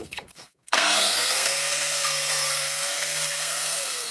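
Makita GA5030R angle grinder switched on about a second in, spinning up quickly to a steady whine as it runs, then switched off near the end, its pitch falling as the disc winds down. The grinder is working again after its burnt-out switch was replaced.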